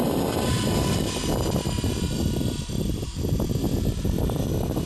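Wind buffeting the microphone, with the faint steady whine of a 500-size flybarless RC helicopter flying overhead.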